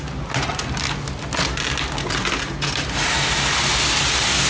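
Cardboard box and polystyrene foam packaging being handled: a few light taps and knocks, then, about three seconds in, a steady scraping hiss as the foam block slides out of its cardboard box.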